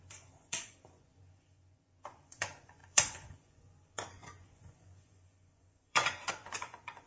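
Scattered sharp clicks and knocks of kitchenware being handled, then a rattling clatter about five and a half seconds in as a flat tawa griddle pan is set down on the gas stove's burner grate.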